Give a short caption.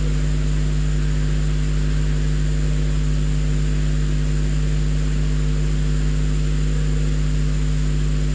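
Steady, unchanging hum made of several fixed low tones, over a constant hiss with a thin high whine; electrical or mechanical noise with no change over time.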